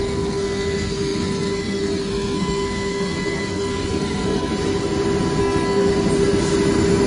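UE-1228PL CNC wood router running: a steady high whine from the spindle over the rush of its dust extraction, growing a little louder about five seconds in.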